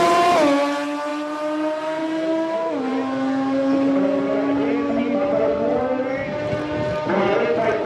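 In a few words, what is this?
rotary engine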